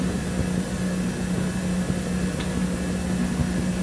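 Room tone: a steady low hum with a rumble beneath it.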